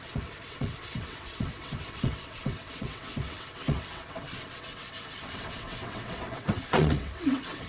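Scouring side of a sponge scrubbing a plastic dresser top in circular strokes, a rhythmic rubbing at about two strokes a second that evens out into steadier rubbing. A sharp knock about six and a half seconds in.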